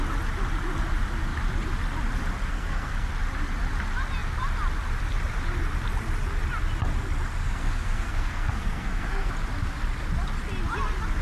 sea, people and thunder, Estonia
people swim as a thunder storm rages out at sea
Pärnumaa, Estonia, 22 July